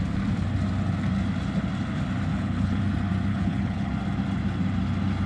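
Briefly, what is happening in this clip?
Diesel engine of a Kubota DC-70 Plus rice combine harvester running steadily as it harvests, with a constant low hum.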